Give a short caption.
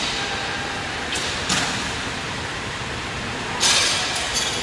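Automatic CNC glass loading, cutting and breaking line running.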